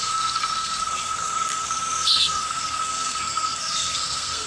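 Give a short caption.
Natural field ambience.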